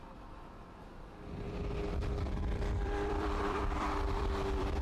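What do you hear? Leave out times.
Lamborghini Murciélago LP640's V12, breathing through a catless, straight-piped Fi exhaust. It runs moderately.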